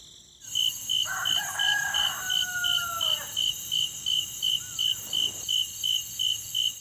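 Crickets chirping steadily, about three high chirps a second, with a rooster crowing once about half a second in. The sound starts suddenly just after the beginning and stops abruptly near the end.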